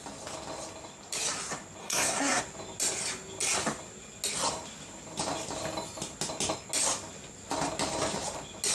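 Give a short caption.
Steel ladle stirring thick dal in a metal pan.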